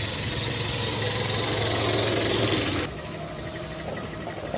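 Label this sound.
engine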